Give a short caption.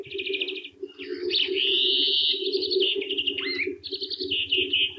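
Birdsong: several birds chirping and trilling at once, with quick rapid trills, over a steady low hum.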